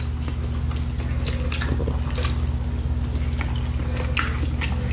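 Eating sounds: wet chewing and squishing, with scattered sharp clicks as cooked crab legs are pulled apart by hand. The strongest click comes about four seconds in, and a steady low hum lies underneath.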